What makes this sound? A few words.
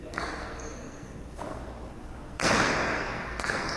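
jai alai ball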